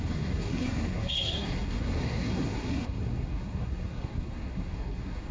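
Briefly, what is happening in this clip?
Steady road and engine rumble heard from inside a moving vehicle.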